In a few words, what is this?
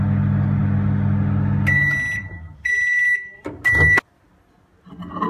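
microwave oven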